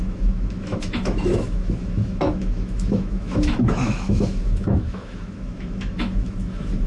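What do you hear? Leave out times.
Irregular metal knocks and clunks from the pistons being pushed up by hand in the bare cylinder block of a Ford Lehman diesel, head removed.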